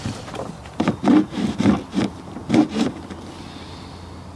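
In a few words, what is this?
hand saw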